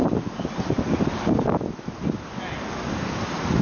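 Wind buffeting the microphone in an irregular low rumble that comes and goes in gusts, with indistinct voices underneath.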